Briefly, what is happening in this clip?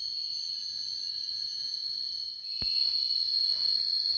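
Tropical forest insects shrilling in a steady high-pitched drone, several pitches layered together, with faint scattered knocks underneath.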